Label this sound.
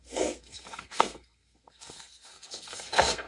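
paper rustling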